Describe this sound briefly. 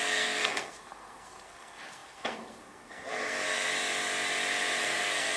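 BigBoi WashR detailer pressure washer's motor and pump running with a steady whine, the snow foam gun hissing as it sprays foam.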